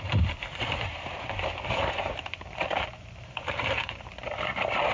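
Thin plastic gift bag crinkling and rustling in short, irregular spells as it is handled and items are packed into it.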